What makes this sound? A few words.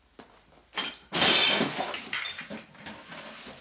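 crash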